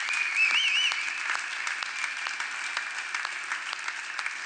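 Audience applauding, dense clapping throughout, with a short high warbling tone over it from about half a second in to a little past one second.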